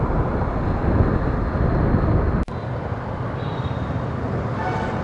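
Yamaha FZ-S FI 150 cc single-cylinder motorcycle riding at road speed, its engine under a steady rush of wind on the microphone. About two and a half seconds in, the sound cuts off abruptly to a quieter steady engine and traffic noise as the bike creeps in a queue of motorcycles.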